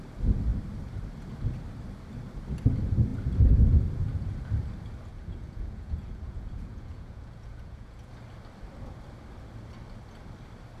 Recording of a heavy storm with hailstone and thunders.
AB stereo recording (17cm) made with Sennheiser MKH 8020 on Sound Devices Mix-Pre6 II.
województwo małopolskie, Polska, 9 July 2021